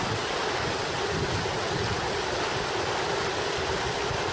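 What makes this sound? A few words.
stream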